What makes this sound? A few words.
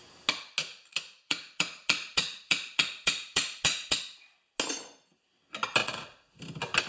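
tire iron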